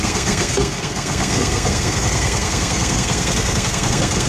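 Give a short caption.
Small river boat's engine running steadily under way, a continuous low hum with a fast even beat, over the rush of water and wind past the hull.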